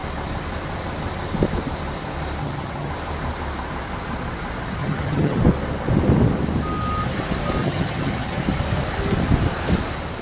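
Steady low rumble of vehicle engines and traffic, with a few dull thumps, the loudest about five to six seconds in, and a short high beep about six and a half seconds in.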